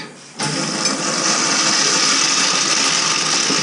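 A click, then about half a second in a urinal's flushometer valve flushes: water starts rushing suddenly and keeps up a steady, hissing rush.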